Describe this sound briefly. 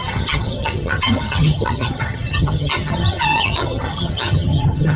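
Birds calling: many short, sharp calls overlapping.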